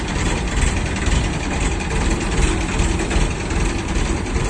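A heavy engine idling steadily, a low even rumble.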